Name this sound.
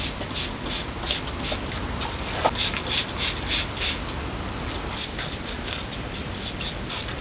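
cat drinking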